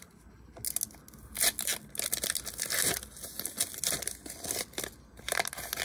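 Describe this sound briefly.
Foil trading-card pack being torn open.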